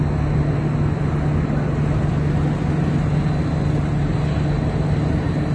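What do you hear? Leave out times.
Bedding production-line machinery laying fibre wadding onto a conveyor, running steadily: a constant drone with a strong low hum and a faint high whine.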